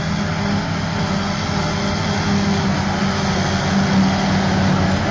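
Claas Jaguar 870 self-propelled forage harvester working under load, picking up a grass swath and chopping it into silage, with a tractor running alongside. A steady, loud machine sound with a low hum that grows a little louder as the machines draw near.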